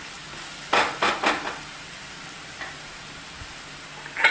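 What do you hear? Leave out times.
Ginger-tomato paste sizzling steadily as it fries in a hot pan, with a spatula clicking and scraping against the grinder jar and the pan now and then.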